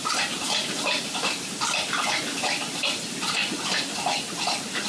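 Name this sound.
dog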